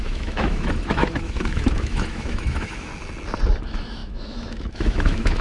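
Transition Patrol carbon mountain bike riding fast down a dirt trail: tyres on dirt and roots with the bike rattling and clattering over the bumps, easing a little just past the middle.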